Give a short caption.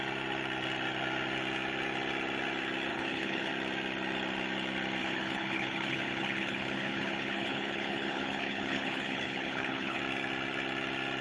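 Farmall 400 tractor engine running steadily under load while pulling a weight-transfer sled.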